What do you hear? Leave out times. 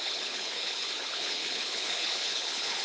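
JR Freight container train led by an EF210 electric locomotive approaching.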